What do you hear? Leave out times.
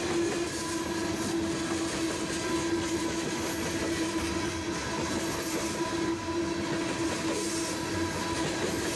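Freight train of tank cars rolling steadily past at close range: wheels rumbling and clicking over the rail joints, with a steady singing tone held over the noise.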